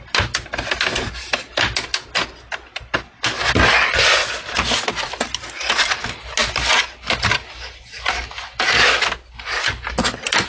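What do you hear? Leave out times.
A plastic pry tool working around the edge of a laptop's plastic bottom cover, the cover's clips clicking and snapping as they come loose, with scraping between them.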